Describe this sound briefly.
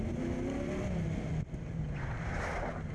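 Ford Mustang's engine driven hard on an autocross run.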